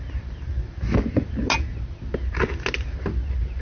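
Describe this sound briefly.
Scattered light clicks, knocks and rustles of plastic food containers, dishes and a plastic bag being handled.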